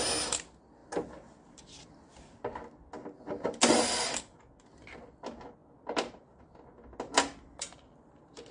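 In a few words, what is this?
cordless drill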